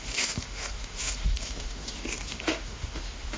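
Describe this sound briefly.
Cat biting and chewing a dried fish, with crunchy, crackly bites at an uneven pace.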